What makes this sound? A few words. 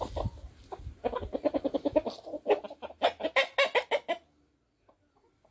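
chicken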